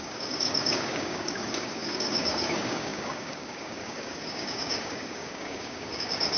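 Heavy rain falling steadily on leaves and wet ground, a faint even hiss. Over it a short, high, rapidly pulsed chirp repeats four times, about every two seconds, and a thin steady high tone runs behind.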